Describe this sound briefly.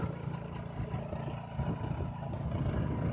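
Small petrol engine of a walk-behind power weeder running steadily while its rotary tines churn grassy soil.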